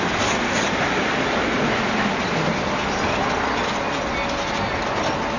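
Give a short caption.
Konstal 105Na tram running past close by on street rails and slowing to a stop, with a steady rumble of wheels on track and a few clicks.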